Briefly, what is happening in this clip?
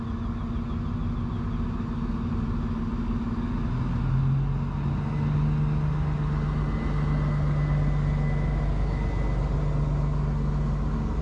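Queensland Rail Diesel Tilt Train passing.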